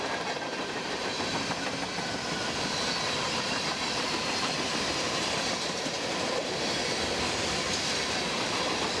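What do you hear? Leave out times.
Freight cars of a long freight train rolling past close by: a continuous rumble and clatter of steel wheels on the rails.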